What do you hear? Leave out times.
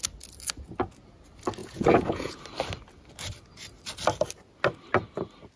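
Dry, papery onion skin crackling and tearing as it is peeled off by hand, in short irregular rips, with small scrapes of a knife against a wooden cutting board.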